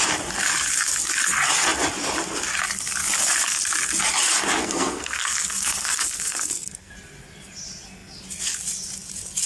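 Dry, gritty block crushed and rubbed apart by hand over a bucket: crunching and crackling of crumbling grit, with grains trickling down. It goes quieter for a moment about six and a half seconds in, then picks up again near the end.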